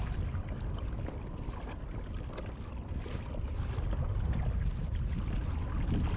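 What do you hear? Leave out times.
Steady wind buffeting the microphone, with water lapping against a plastic kayak's hull.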